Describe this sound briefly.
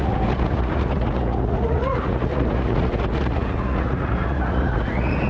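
Wind rushing over the microphone and the rumble of the Iron Gwazi roller coaster train running along its track at speed.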